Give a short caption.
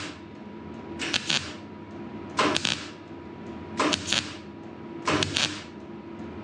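MIG welder tack-welding the steel sheet panels of a Unimog cab.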